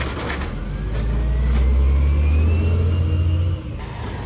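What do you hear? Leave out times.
Automated side-loader garbage truck working a recycling route: the diesel engine revs up several times to drive the hydraulic arm as it lifts and empties a recycling cart, with knocks and clatter of the plastic cart against the arm and hopper, and the truck pulling forward to the next cart.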